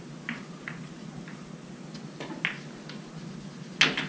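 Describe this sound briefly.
Pool balls clacking.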